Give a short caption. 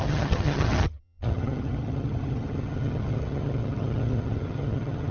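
Single-engine piston light aircraft at take-off power, a steady low engine and propeller drone through the take-off roll and lift-off.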